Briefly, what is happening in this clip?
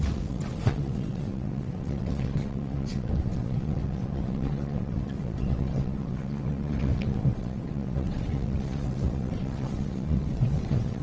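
JR Hokkaido KiHa 40 series diesel railcar idling while stopped: a steady low engine hum, with a few faint clicks and knocks.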